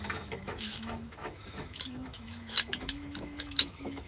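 Ratcheting combination wrench clicking as it is worked back and forth on a truck cap clamp: an irregular run of small clicks, with two sharper clacks about three and four seconds in.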